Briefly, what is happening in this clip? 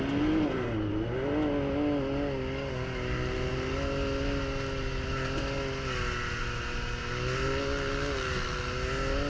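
Can-Am Maverick X3 side-by-side's turbocharged three-cylinder engine running under changing throttle, its pitch repeatedly rising and falling, with tyre and rolling noise, heard from on board.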